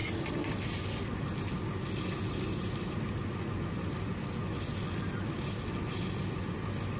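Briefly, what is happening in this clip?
An engine idling steadily, mixed with the hiss of a garden hose spraying water into a motorhome's open service bay.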